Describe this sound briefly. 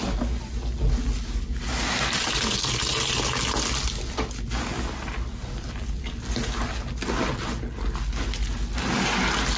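Frothy cleaning-product water (Pine-Sol, Lestoil and Murphy's Oil Soap mixed) sloshing and splashing, with a few sharp clicks.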